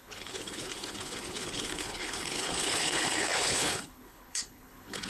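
OO gauge model Class 29 Bo-Bo diesel locomotive running on the track, its small electric motor and gears whirring noisily with wheel rumble, growing louder. The whirr stops suddenly about four seconds in, a single click follows, and it starts again near the end.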